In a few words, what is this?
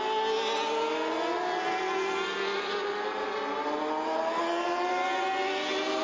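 motorcycle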